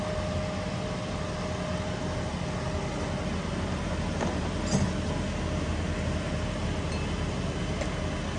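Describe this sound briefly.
Engines of parked utility bucket trucks idling, a steady low hum, with a few scattered light clicks and knocks.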